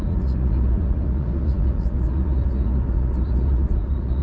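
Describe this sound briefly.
Steady in-cabin running noise of a 2005 Honda CR-V with a 2.0 16V petrol engine, driving at an even pace: a constant low engine drone mixed with road noise, without revving up or down.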